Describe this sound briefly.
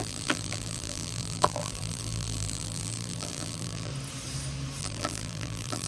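Scattered light clicks and knocks as a floor jack topped with a wooden block is positioned under a car's engine oil pan, over a steady low hum.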